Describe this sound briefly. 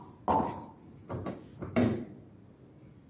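Steel spoon scraping and clinking against a steel bowl and stainless steel plate while scooping thick coconut chutney onto the plate: a run of about a dozen short clinks and scrapes with a light metallic ring.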